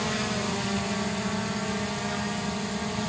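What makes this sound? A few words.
drone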